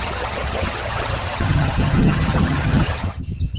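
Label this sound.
stream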